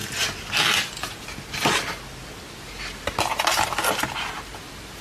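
Handling noise from a woven nylon watch band being pulled out of its cardboard packaging tray. There are a few short scraping rustles and light clicks, the sharpest about a second in and a quick cluster a little past the middle.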